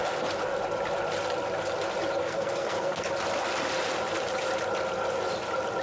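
Pool water splashing and sloshing as a cocker spaniel wades and a child kicks and swims through it, over a steady hum.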